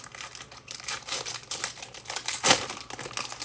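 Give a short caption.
A trading-card pack wrapper being torn open and crinkled, in several bursts of rustling.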